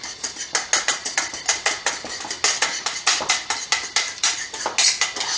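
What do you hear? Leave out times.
A basting brush dabs and slaps barbecue sauce onto alligator ribs in a metal roasting pan.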